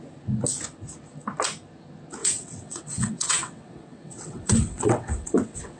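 Light paper handling: a scattered run of small clicks and rustles as 3D foam adhesive pads are peeled from their sheet and pressed onto a cardstock cut-out.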